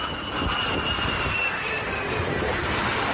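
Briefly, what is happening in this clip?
F-35 Lightning II jets flying overhead in formation with an F4U-4 Corsair.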